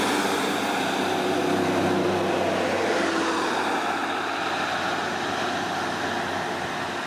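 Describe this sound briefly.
Northern diesel multiple unit pulling away from the platform: its engines run steadily.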